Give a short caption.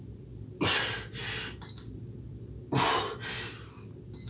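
A man breathing hard through push-ups.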